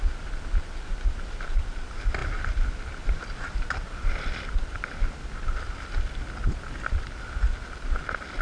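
Wind buffeting an action camera's microphone in uneven low gusts, over a faint steady high tone, with a few sharp clicks and knocks, one about three and a half seconds in and one near the end.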